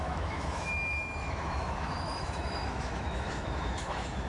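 Union Pacific freight train rolling past: diesel locomotives and wheels on rail make a steady low rumble, with a few faint, brief high-pitched wheel squeals. Wind buffets the microphone.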